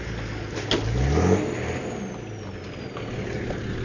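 Nissan Patrol 4WD's engine revving up briefly about a second in as it tries to push through a deep mud rut, with a sharp knock at the same moment, then running steadily. A faint high whistle falls slowly in pitch after the rev.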